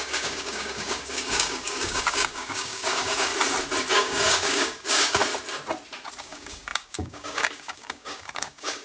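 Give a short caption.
Wood rubbing and scraping by hand as a violin's ribs and upper block are worked for gluing, in two long stretches with a short pause between.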